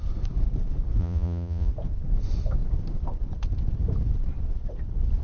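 Steady wind rumble on the microphone. Over it come irregular light clicks and taps of tackle being handled inside an open boat storage compartment.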